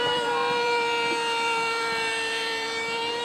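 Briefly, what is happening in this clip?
Handheld electric circular saw cutting a wooden board. The motor spins up and whines steadily.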